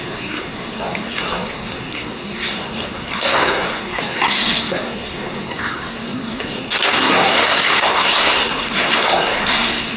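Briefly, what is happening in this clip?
Alligator thrashing and lunging in a pool while feeding, splashing and churning the water in bursts.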